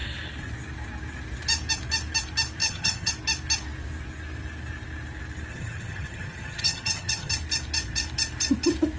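Battery-powered walking toy cow clicking in quick, even pulses, about five a second, in two runs of a couple of seconds each. A short, low voice-like sound comes near the end.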